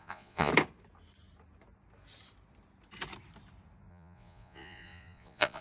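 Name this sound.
whoosh effect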